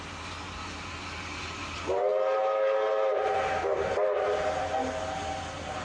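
A locomotive whistle sounds about two seconds in. It is a chord of several tones: a long blast of about a second and a half, a brief break, then a shorter blast, trailing off weaker to the end. Under it runs a steady low rumble.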